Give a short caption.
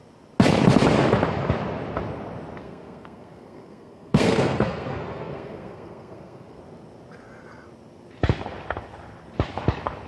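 Aerial fireworks shells bursting overhead one after another, about a dozen in all.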